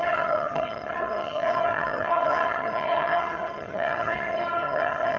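A voice singing or chanting in long, held notes that glide in pitch, over a light, evenly spaced tick.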